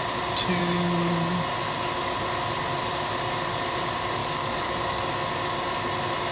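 Vertical milling machine running with its spindle turning: a steady hum with several constant tones. About half a second in, a short low hummed tone sounds over it for just under a second.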